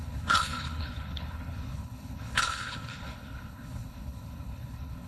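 Two sharp pings of a metal baseball bat striking pitched balls, about two seconds apart, each with a short ring after contact.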